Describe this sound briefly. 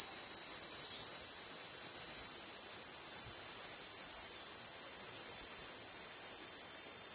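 Cicada singing.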